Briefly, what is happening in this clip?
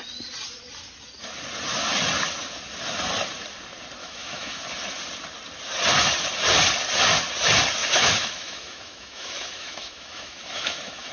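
Leafy plants and vines rustling and tearing as they are pulled up by hand.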